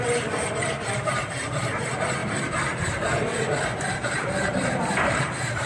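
Metal scraping and rubbing from hand work on a mild-steel clamp part, in quick repeated strokes.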